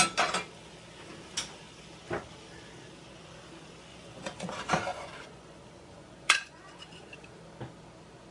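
Metal spatula scraping and knocking against a cast-iron skillet and a ceramic plate as cooked greens are stirred and scooped out: a series of sharp scrapes and clinks, bunched together about four and a half seconds in.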